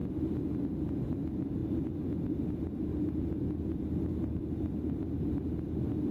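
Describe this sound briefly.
Steady cabin noise of a Boeing 737-800 in the climb, heard from inside the cabin: a low, unchanging drone from its CFM56-7B turbofan engines and the rush of air past the fuselage.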